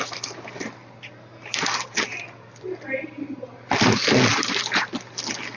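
Clear plastic bag around a shirt crinkling as it is handled, in short bursts, with the longest and loudest stretch about four seconds in.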